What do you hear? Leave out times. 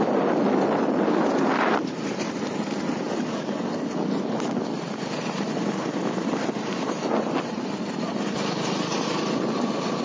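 Motorbike running along a road.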